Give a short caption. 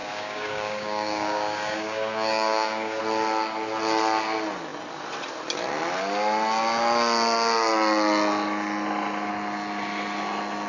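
Engine and propeller of a radio-controlled aerobatic model airplane in flight.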